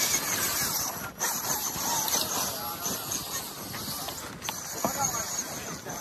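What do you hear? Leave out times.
Indistinct voices of nearby people, heard on and off, over a steady high hiss.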